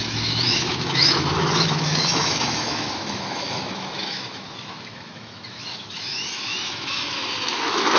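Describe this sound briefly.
Traxxas 1/16 Summit RC truck's electric motor and gears whining, the pitch rising and falling as it speeds up and slows.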